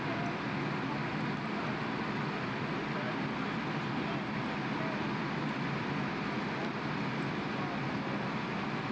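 A parked fire engine's engine and pump running steadily, a continuous, even drone with no change in pitch or level, with indistinct voices mixed in.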